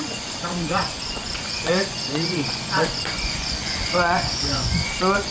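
Crickets chirping steadily and quickly. Short pitched calls recur about once a second over them, and there is one sharp click about three seconds in.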